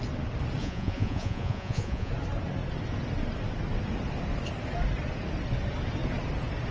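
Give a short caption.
Steady city traffic noise: an even rumble of cars passing on the road beside the pavement.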